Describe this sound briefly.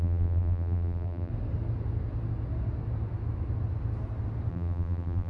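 Steady low rumble of ambient noise beneath an elevated viaduct, with no distinct events.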